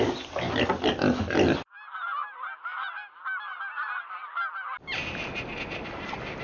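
Pigs grunting and squealing for about two seconds, then a cut to geese honking: many short honks overlapping for about three seconds. Another cut brings a dense, even noisy sound for the last few seconds.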